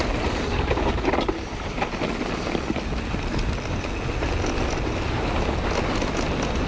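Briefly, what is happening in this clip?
Wind buffeting a handlebar-mounted action camera as a mountain bike rolls fast downhill, with tyre noise on dirt and rock and scattered clicks and rattles from the bike over rough ground.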